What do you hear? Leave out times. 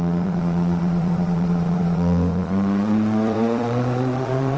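Yamaha XSR900's three-cylinder engine running at high revs. A falling note breaks off suddenly.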